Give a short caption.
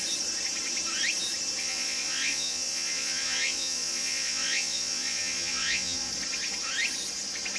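Cicadas singing, tsukutsukuboshi (Meimuna opalifera) among them.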